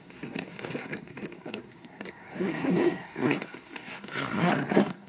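A handbag's gold-tone metal zipper being pulled open, with scratchy rasping and rustling as the bag is handled. The loudest bursts come from about two and a half to five seconds in.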